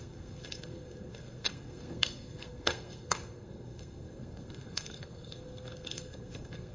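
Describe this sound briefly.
Plastic retainers on a fabric grass bag clicking onto the metal rods of a mower grass-catcher frame: a few sharp clicks.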